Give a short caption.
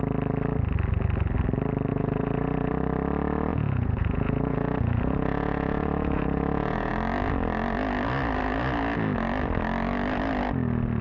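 Single-cylinder four-stroke dirt bike engine, a Suzuki DR-Z400S bored out to 440 with a full Yoshimura off-road exhaust, riding off-road, its pitch rising and falling again and again as the throttle opens and closes through the gears.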